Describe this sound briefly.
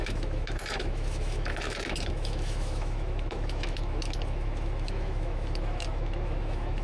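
Heavy alloy tow chain clinking and rattling link on link as it is handled and rigged by hand, in many short clinks with a few busier clusters. A steady low drone runs underneath.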